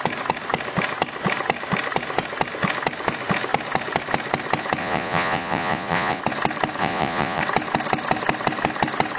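Single-cylinder Briggs & Stratton engine with a see-through glass cylinder head, running steadily with evenly spaced, sharp firing pulses.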